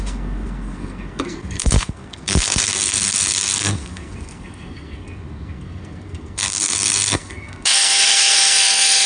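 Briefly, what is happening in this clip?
Black+Decker angle grinder running steadily with an abrasive disc on the steel of a sickle clamped in a vise.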